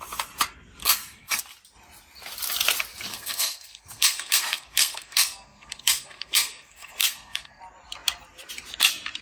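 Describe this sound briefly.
Plastic toy pistol styled on a broomhandle Mauser being worked and fired, giving sharp plastic clicks and snaps.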